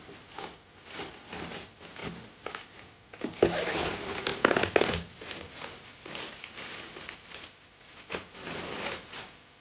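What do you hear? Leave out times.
Plastic packaging crinkling and crackling as it is pulled off a metal poster and handled, in irregular bursts.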